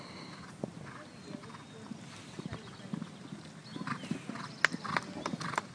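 Hoofbeats of a horse cantering over a sand arena, faint at first and louder over the last two seconds as it comes closer.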